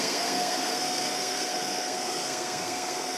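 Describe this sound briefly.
iRobot Roomba Combo j7+ auto-empty dock's suction motor sucking the dirt out of the robot's bin into the dock's bag, a little bit noisy.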